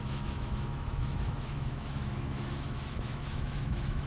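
A green scouring pad rubbed lightly over vinyl boat seat upholstery, faint strokes under a steady low hum and wind rumbling on the microphone.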